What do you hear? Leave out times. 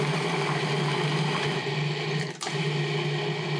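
Food processor motor running steadily as it purees roasted carrots and chickpeas into hummus.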